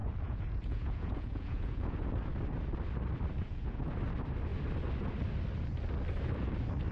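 Steady, loud wind buffeting on the microphone of a camera riding on a moving motorcycle, a continuous low rumble that masks the engine and road noise beneath it.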